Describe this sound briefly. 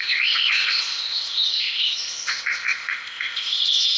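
Small songbirds singing.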